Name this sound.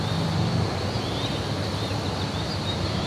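bird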